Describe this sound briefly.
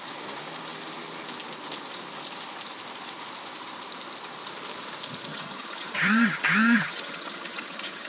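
Rain falling steadily, an even dense hiss.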